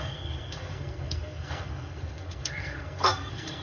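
Semolina roasting in ghee in a frying pan, sizzling faintly over a low steady hum, with one sharp knock about three seconds in.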